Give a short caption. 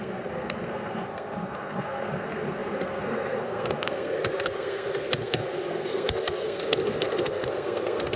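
G scale model train running along garden track, heard from on board.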